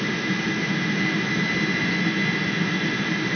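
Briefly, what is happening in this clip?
Cabin noise of a Boeing 747-400 at climb power after takeoff, heard beside the wing engines: the turbofans' steady drone and airflow rush, with a thin high whine above them.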